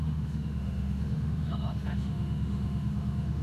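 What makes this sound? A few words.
car engine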